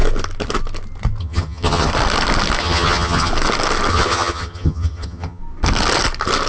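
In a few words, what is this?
plastic wrapper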